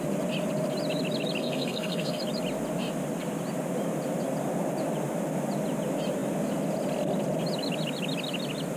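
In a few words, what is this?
bird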